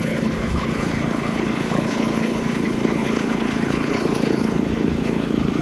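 3200-watt portable generator's engine running steadily at a constant speed, on a test run after sitting unused, with its carburetor freshly refilled with fuel.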